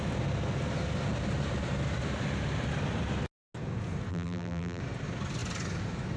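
Steady engine and road noise inside a moving car's cabin. It breaks off into a brief moment of silence about three and a half seconds in, then carries on.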